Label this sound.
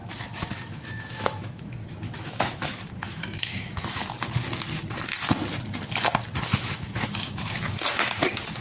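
plastic packaging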